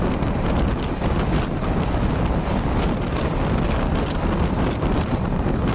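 Wind buffeting the microphone of a camera held outside a fast-running express train's coach, over the steady rumble of the train running through a station without stopping.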